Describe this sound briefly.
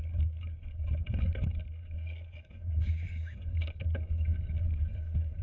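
Mountain bike ridden over a rough frozen forest trail, picked up by a handlebar-mounted GoPro: a constant heavy rumble of wind and vibration on the microphone, with frequent clattering knocks as the bike rattles over roots and bumps.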